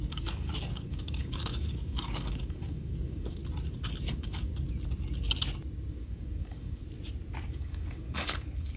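Light crunching and scattered small clicks of dry dirt and grit under the wheels of a small handmade wooden toy cart as it is pulled along the ground, over a low steady rumble.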